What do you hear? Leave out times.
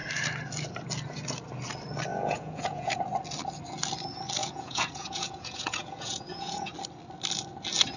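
Kitchen knife scraping the scales off a tilapia.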